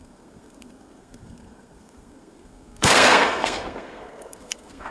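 A single rifle shot about three seconds in: one sharp, loud crack that dies away over about a second, after a faint, quiet outdoor background.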